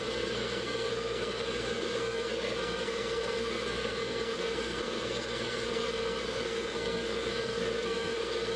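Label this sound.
metal lathe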